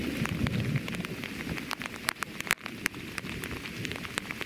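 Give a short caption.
Heavy downpour.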